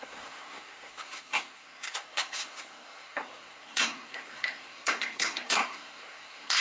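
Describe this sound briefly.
Irregular metal clanks and clinks as the steel pin, bracket and bar of a tractor's 174 planter runner mounting are worked loose with hand tools.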